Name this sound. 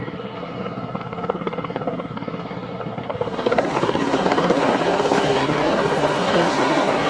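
helicopter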